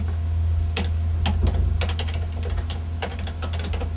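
Typing on a computer keyboard: a run of irregularly spaced keystrokes, entering a login name and password, over a steady low hum.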